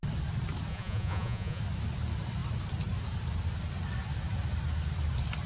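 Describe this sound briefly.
Steady high-pitched drone of insects such as crickets or cicadas, over a low rumble.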